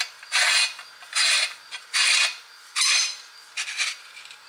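Parts of a tomato-strainer attachment being twisted into place on a meat grinder: five short scraping rubs, about one a second, the last one weaker.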